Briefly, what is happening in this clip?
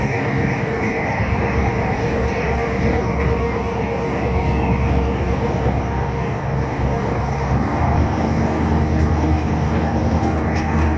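Jet boat engine running steadily.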